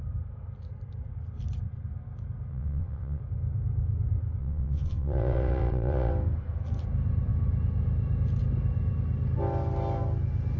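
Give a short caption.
BNSF diesel freight locomotives approach and pass at about 50 mph with their engines rumbling.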